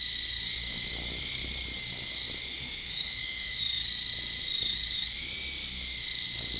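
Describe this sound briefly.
Whine of the Colco Apache AH-64 RC helicopter's motor and rotor heard from the onboard camera, a steady high-pitched tone over a low rumble of wind buffeting the microphone.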